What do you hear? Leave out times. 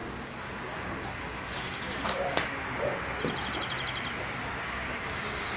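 Small birds singing in the background: short high chirps and fast trills, repeated on and off.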